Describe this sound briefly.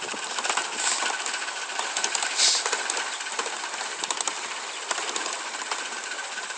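Miniature 1-inch-scale ride-on train running along its track: a steady rolling rattle with quick, irregular clicks of the wheels over the rails.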